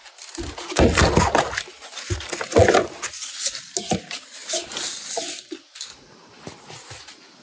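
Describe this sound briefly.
Thin clear plastic humidity dome crinkling and clicking as it is handled and pressed down onto a plastic seed-starting tray, in several irregular bursts.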